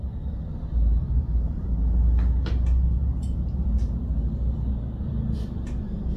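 A steady low rumble that gets a little louder about half a second in, with scattered faint clicks and taps as a knife cuts the top off a lemon.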